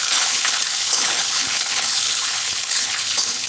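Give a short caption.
Fresh curry leaves sizzling and crackling in hot oil in a kadhai, among mustard seeds, cumin, dried red chillies and dal in a tempering, while being stirred with a metal spoon.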